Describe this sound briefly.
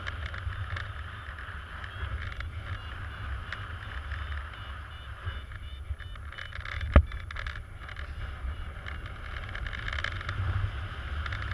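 Airflow rushing over an action camera's microphone in paraglider flight, a steady windy rumble that swells and eases.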